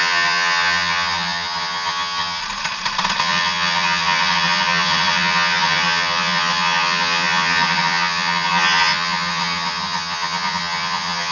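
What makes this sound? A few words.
kart engine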